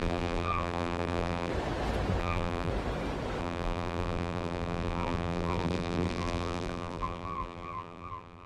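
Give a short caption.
Sea surf washing onto a beach, with birds calling over it in many quick, short repeated cries.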